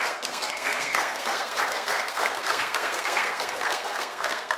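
Audience applauding, a dense, steady clapping that dies down near the end.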